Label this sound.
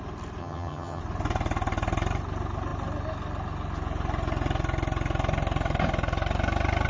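tractor engine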